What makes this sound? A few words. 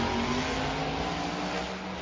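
monster truck engine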